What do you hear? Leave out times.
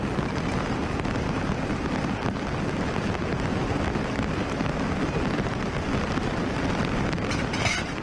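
Steady hiss of heavy rain.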